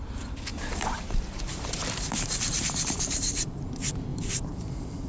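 A stiff brush scrubbing soil off a freshly dug oval metal identity tag: a quick run of short scratchy strokes for about two seconds, then two brief scrubs, with a few light clicks before them.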